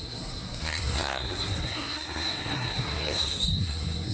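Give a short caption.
Miniature Aircraft Furion 6 radio-controlled helicopter flying high overhead: a steady high-pitched whine that wavers slightly, with lower tones gliding up and down as it manoeuvres, over a strong low rumble.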